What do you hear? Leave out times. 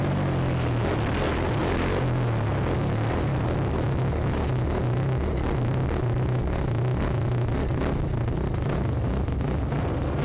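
Suzuki QuadSport Z400 ATV's engine running and revving as it is ridden along a road, loud.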